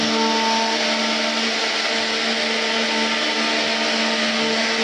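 A 3-axis CNC router's spindle running steadily as its bit carves wood: a steady whine of several tones over the hiss of cutting.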